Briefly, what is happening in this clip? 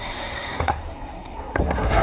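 A diver breathing in a Kirby Morgan surface-supplied diving helmet underwater.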